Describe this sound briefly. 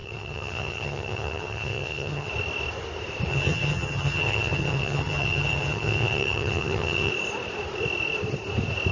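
Crickets chirping in a steady, high-pitched, pulsing trill.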